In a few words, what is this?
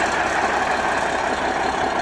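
truck engine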